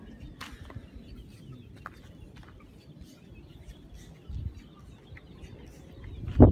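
Chickens clucking faintly in short, scattered calls, with a loud low thump a little over six seconds in.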